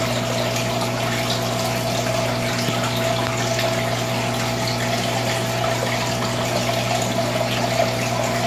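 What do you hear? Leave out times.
Aquarium filter running: a steady electric hum under a constant trickle of water falling back into the tank.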